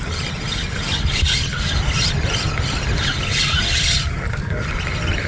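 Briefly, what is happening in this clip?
Ultralight spinning reel being cranked.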